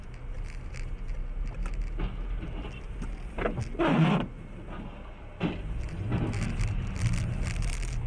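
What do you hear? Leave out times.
Car cabin noise recorded by a dashcam.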